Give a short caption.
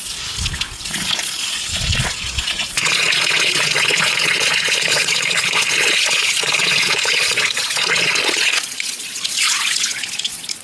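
Water from an outdoor tap running and splashing into a plastic basin as rice is rinsed by hand, with the cloudy rinse water tipped out onto wooden boards.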